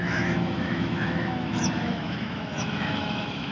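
Massey Ferguson 385 tractor's diesel engine running steadily while working the field at a distance. Short high calls repeat about twice a second over it, with two quick chirps in the middle.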